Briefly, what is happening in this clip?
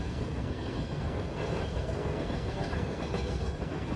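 A long CSX coal train of hopper cars rolling past, a steady heavy rumble with the clickety-clack of wheels over rail joints.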